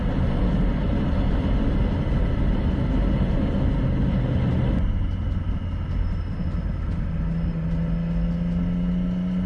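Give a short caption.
Motorcycle engine running under heavy wind and road noise.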